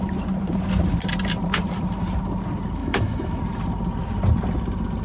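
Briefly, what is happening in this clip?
Outboard motor idling steadily.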